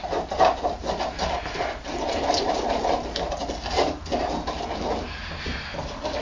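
Silicone spatula stirring and scraping wet cement mix around a silicone mixing bowl, a continuous run of short soft scrapes. A little extra water is being worked into cement that had started to set.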